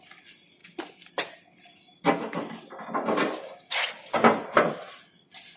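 Small steel guide plates being set down and pushed into place against the base of a model pipe shoe: a run of light metal knocks and short scrapes, sparse at first and louder from about two seconds in.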